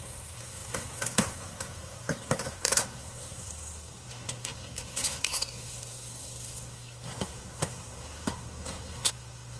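Cutters snipping through chain-link fence wire: about a dozen sharp, irregular clicks and snaps, with the loose metal mesh jingling. A steady low hum runs underneath.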